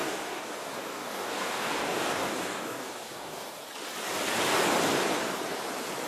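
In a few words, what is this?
ocean waves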